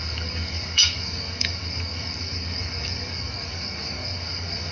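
Steady high-pitched trilling of night insects, crickets, over a low hum, with one sharp click about a second in and a fainter tick just after.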